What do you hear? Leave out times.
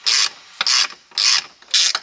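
Hard plastic seat-base trim on a Ford Transit clicking and rattling as it is pried and unclipped.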